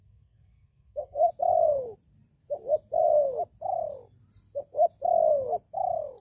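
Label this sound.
dove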